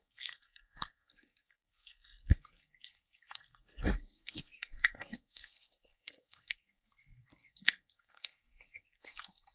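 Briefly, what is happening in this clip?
Slime being squished and stretched by hand, making quiet, irregular crackles and clicks with a few soft low thuds.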